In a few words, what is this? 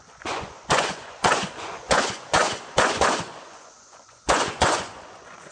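pistol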